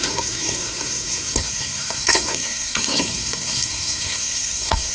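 The last chord of an acoustic guitar dies away, then close handling noise takes over: a sharp knock about one and a half seconds in, rustling and scattered knocks, and a louder thump near the end.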